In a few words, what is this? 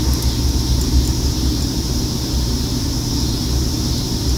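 background noise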